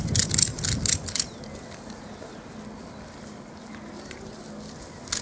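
A quick run of about eight sharp clicks or knocks, roughly four a second, over a low rumble, both stopping about one and a half seconds in. After that a quiet outdoor background, with one more click near the end.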